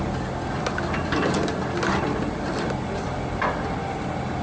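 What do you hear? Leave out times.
Shoe sole-stitching machine running as its needle sews thread through the edge of a rubber outsole.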